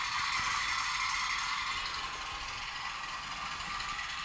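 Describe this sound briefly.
DCC sound decoder in an HO-scale NSWGR 48 class diesel locomotive, switched on with F8, playing its diesel engine start-up through the model's small speaker.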